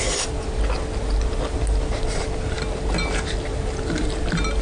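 Close-up chewing of a mouthful of soft okra-and-meat stew, with wet mouth smacks and small clicks scattered through. A faint steady hum runs underneath.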